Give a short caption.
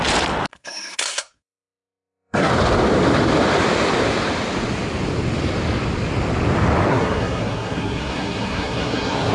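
Sea surf on a pebble beach.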